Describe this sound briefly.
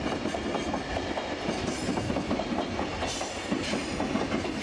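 Freight train of loaded container flatcars rolling steadily past, the wheels clicking over the rail joints in a continuous clickety-clack.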